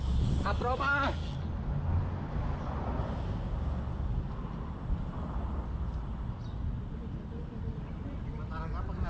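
Steady low rumble of outdoor road and traffic noise, with a word spoken about a second in and faint voices near the end.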